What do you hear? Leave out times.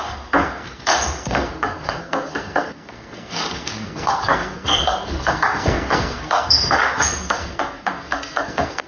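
Table tennis ball being hit back and forth in rallies.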